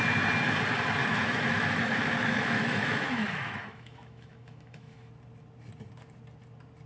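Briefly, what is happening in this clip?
Small electric food chopper chopping mustard greens in two press-lid runs.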